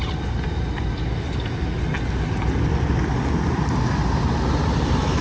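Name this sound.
vehicle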